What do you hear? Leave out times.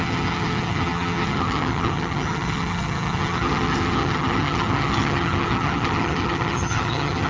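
Bulldozer's diesel engine running under load.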